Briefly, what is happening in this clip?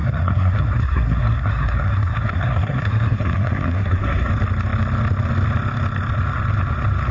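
Honda GX160 single-cylinder four-stroke engine running hard at steady high revs under race load, loud and close from on board the kart.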